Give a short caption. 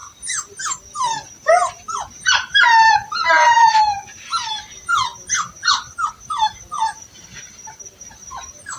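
Puppy whimpering and crying over and over in short, high, falling whines, the distress cries of a pup stranded on a roof.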